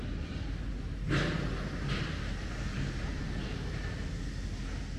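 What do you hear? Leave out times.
City street traffic: a steady low rumble of passing cars.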